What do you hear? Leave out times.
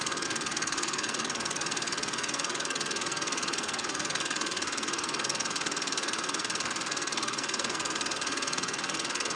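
Film projector running.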